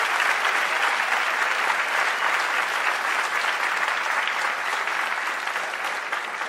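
Concert audience applauding, a dense clatter of many hands clapping that slowly dies down.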